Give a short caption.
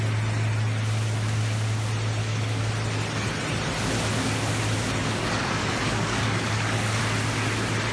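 PE film recycling and washing line running: steady machinery noise with a low hum throughout.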